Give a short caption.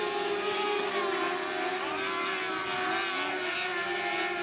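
Several 600cc micro sprint cars running together at low, steady revs in formation.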